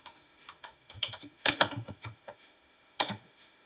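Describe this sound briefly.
Scattered light clicks of a computer keyboard and mouse.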